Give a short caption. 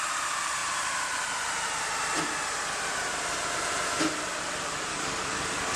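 A 2007 Subaru WRX wagon and the Dynojet dyno rollers winding down after a full-throttle third-gear pull: a whine that falls steadily in pitch as the wheels slow.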